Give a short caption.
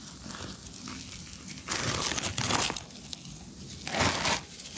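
Fine dry concrete powder pouring from a metal bowl onto a heap of powder as a steady, loud hiss, with two short breaks.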